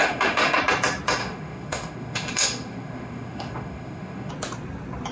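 A spoon stirring liquid in a small glass jar, clicking rapidly against the glass, about five or six clicks a second. Then a few separate taps, one sharper clink with a short ring, and a few faint clicks.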